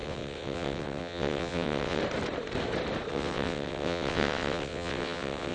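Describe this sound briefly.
Wind buffeting the microphone, a dense, rough noise with small jumps in loudness.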